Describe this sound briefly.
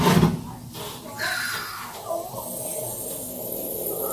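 Oven gloves handling a hot baking tray as it is lifted out of the oven.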